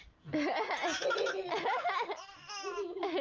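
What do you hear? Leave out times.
Baby laughing, a belly laugh in several bursts with short breaks between them.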